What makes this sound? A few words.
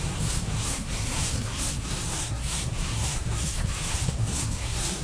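skin rubbing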